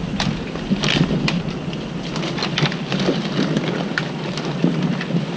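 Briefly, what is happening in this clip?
Irregular rustling and crackling of dry palm fronds and leaf litter being stepped on and pushed aside over rocky ground.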